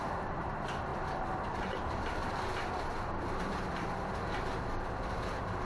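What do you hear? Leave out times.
Inside the cabin of an Isuzu city bus on the move: a steady engine hum over road noise.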